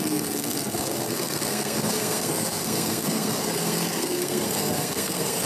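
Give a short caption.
Workshop power tool running on a repair job, a steady hiss with scattered clicks and scraping.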